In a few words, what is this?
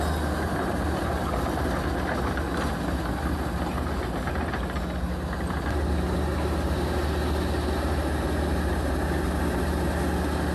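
diesel engine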